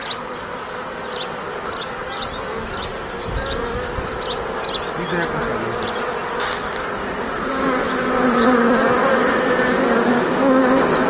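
Honey bees of a freshly hived swarm buzzing at the hive entrance, the hum growing louder about two-thirds of the way through as the bees crowd close. Short high chirps sound now and then in the first half.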